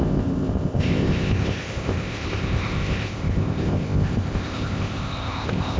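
Off-road 4x4 engines labouring up a steep rutted track, heavily buffeted by wind noise on the microphone. The sound cuts off abruptly near the end.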